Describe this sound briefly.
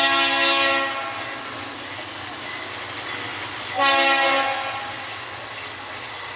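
A train horn sounds a chord of several tones in the long-long-short-long pattern, the standard signal for a grade crossing, as the train approaches. A steady low rumble from the approaching train runs underneath.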